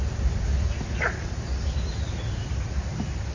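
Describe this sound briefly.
Outdoor ambience.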